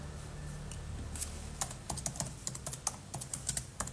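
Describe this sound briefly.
Typing on a keyboard.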